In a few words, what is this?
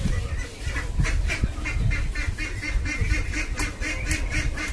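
duck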